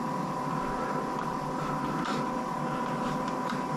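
Computer mouse clicking three times, faintly, over quiet room tone with a steady electrical hum.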